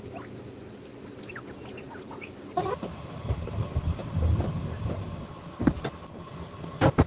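Young quail giving faint, short chirps. About two and a half seconds in, the sound changes to a rougher background with a few sharp knocks and clatter, loudest near the end.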